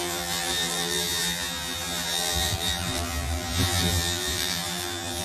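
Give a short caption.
Backpack petrol brush cutter running steadily at high speed while its blade cuts through dense vines and weeds.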